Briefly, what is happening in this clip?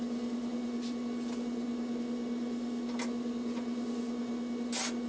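A steady machine hum with one low tone runs throughout, under scattered light clicks and knocks of parts being handled.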